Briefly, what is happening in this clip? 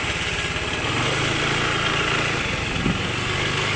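Motorcycle engine running while being ridden, with wind buffeting the microphone.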